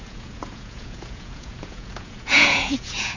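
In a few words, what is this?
breath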